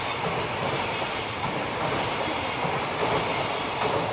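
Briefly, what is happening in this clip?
JR Freight EF210 electric locomotive and its container flat wagons passing close by in a steady loud rumble.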